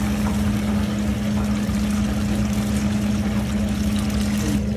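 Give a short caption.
Oil sizzling in a deep fryer around a sausage in the wire basket, over a steady low hum.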